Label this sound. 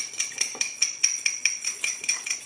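spoon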